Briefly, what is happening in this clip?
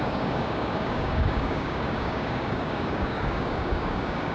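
Turbofan engines of airliners, a Boeing 737 and a Boeing 777, at takeoff power on a runway some distance away.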